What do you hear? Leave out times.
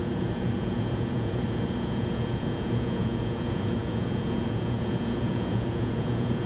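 Cabin noise of a McDonnell Douglas DC-9-51 climbing after takeoff: the steady drone and whine of its rear-mounted Pratt & Whitney JT8D turbofans, heard inside the cabin.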